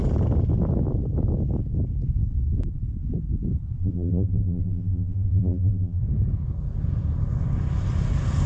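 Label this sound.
motorcycle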